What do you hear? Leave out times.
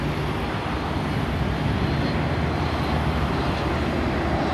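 Jet engines of a Boeing 737 MAX 8 airliner (CFM LEAP-1B) on final approach. They make a steady rumbling rush that grows gradually louder as the plane comes closer.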